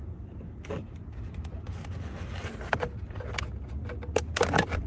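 A plastic fuse block and its wiring being handled and pushed into place under a car's dash: scattered light clicks and scrapes, bunching up near the end, over a steady low hum.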